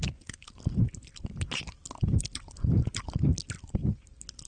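A person chewing and biting meat close to the microphone, with irregular mouth clicks and smacks a few times a second.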